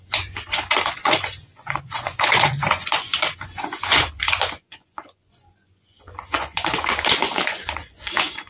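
Plastic packet of Balamrutham powder crinkling as the powder is shaken out of it into a steel bowl, in dense crackles that stop for about a second and a half midway, then start again.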